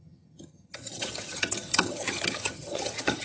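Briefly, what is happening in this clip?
Wooden spatula stirring jaggery syrup with whole fennel seeds in a metal pot, scraping and knocking irregularly against the pot.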